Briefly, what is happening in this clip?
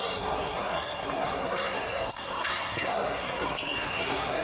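Table tennis ball clicking off paddles and the table during play.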